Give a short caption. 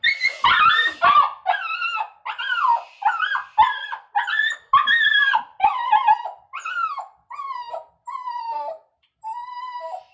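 Small dog crying out over and over while being bathed, upset at the washing.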